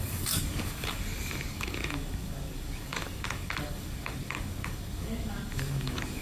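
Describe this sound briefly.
Metal dental instruments clicking and clattering against a metal instrument cassette as one is taken out of its holder.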